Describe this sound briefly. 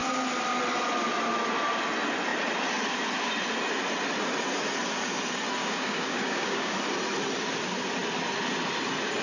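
SNCF BB 7200 electric locomotive passing with its train of Corail coaches.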